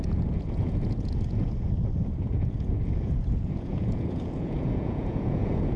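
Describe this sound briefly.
Wind noise buffeting the microphone of a camera carried by a downhill mountain biker, mixed with the rumble and rattle of the bike riding fast over a dirt forest trail.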